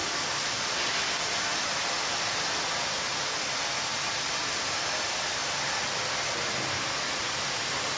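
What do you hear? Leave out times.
Sawmill in operation.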